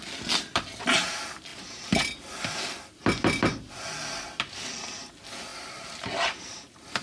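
A fork fluffing cooked rice in a plastic rice-cooker pot: soft scraping with scattered knocks and taps of the fork against the pot, the loudest a quick run of three about three seconds in.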